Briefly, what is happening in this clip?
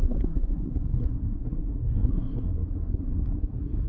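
Motorcycle ridden at steady road speed, heard from the rider's seat: a continuous low rumble of engine and wind.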